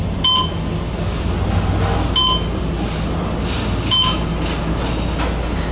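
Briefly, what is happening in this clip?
Schindler 500A traction elevator cars in service.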